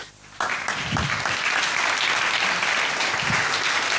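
Audience applause: clapping starts about half a second in and carries on steadily.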